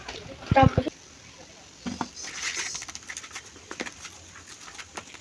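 A brief vocal sound with a low thump about half a second in, then faint clicking and scraping of a plastic fork stirring noodles in a foil bowl.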